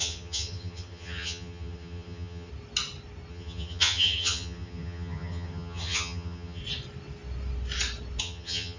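Metal spoons clinking and scraping against each other and the rim of a metal saucepan while scooping and shaping thick pumpkin sweet: about a dozen short, faint, irregular scrapes and taps.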